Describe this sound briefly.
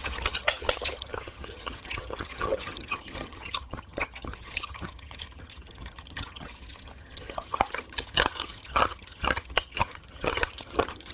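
Close, wet eating sounds of braised pork hock being torn apart by hand and chewed: a dense run of sticky clicks and smacks, with disposable plastic gloves crinkling as the meat is pulled.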